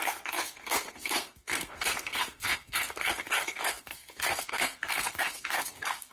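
Hand pepper mill twisted back and forth, grinding peppercorns in a quick run of short rasping crunches, several a second.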